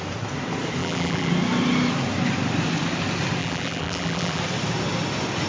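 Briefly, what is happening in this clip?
Steady street traffic noise with a low hum.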